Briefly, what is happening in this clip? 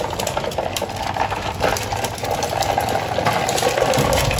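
Plastic toy dump truck loaded with sand, pushed by hand over concrete and grit, its plastic wheels rolling with a steady rattle and many small clicks.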